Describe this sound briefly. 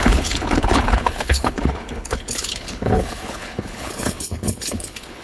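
A quick run of small clicks and rattles with rustling, from things being handled and people moving about in the SUV's cabin.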